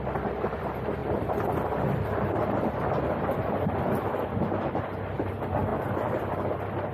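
Jeep Wrangler Rubicon rolling along a gravel track: tyres crunching and popping over loose stones above a low, steady rumble of the vehicle, picked up by a camera on the bonnet.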